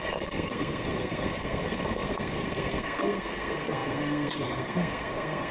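Large pot of potatoes boiling hard over a wood fire, the water bubbling steadily. Two sharp clinks come a little after two and a half seconds in and again about a second later.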